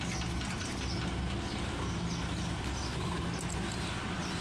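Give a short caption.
Steady low mechanical hum with a held low tone. Over it come a few sharp clicks and taps of metal being handled at brass refrigerant line fittings and a hex key on a mini-split outdoor unit's service valves.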